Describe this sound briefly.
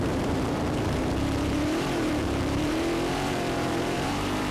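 Sprint car's V8 racing engine at full race speed, heard from the cockpit.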